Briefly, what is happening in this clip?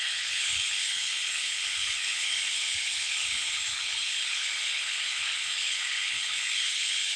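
Electric sheep-shearing handpiece running with a steady high buzz as it cuts the fleece off a ram lamb.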